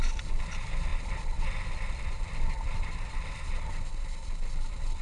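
Wind buffeting the microphone on open lake ice: an uneven low rumble with a light hiss, and a single short click at the very end.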